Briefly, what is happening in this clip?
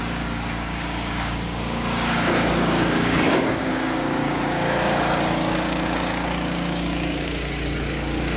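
Small engine-driven water pump of a bowser skid unit running, pumping water through a corrugated outlet hose into a 1000-litre IBC tote.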